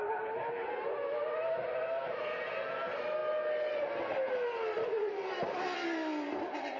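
Racing car engine running at speed, its pitch rising slowly through the first half and falling away through the second half.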